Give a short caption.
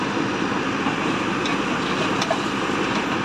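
JCB backhoe loader's diesel engine running steadily as the backhoe arm digs and loads soil.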